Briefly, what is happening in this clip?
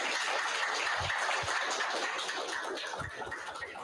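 Audience applauding.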